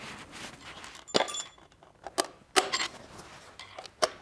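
Irregular short metallic clicks and knocks as hands and tools work on a bare engine block hanging from a lifting chain, getting a piston out of its bore.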